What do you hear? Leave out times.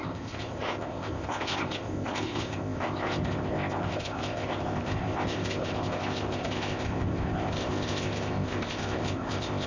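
Steam train of the K 92 locomotive under way: a steady rattle of wheels, running gear and couplings on the track, full of small close-set knocks.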